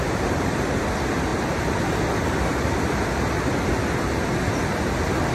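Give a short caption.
River water pouring over a stepped riverbed, a steady, unbroken rush.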